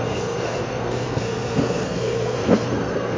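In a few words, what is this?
engine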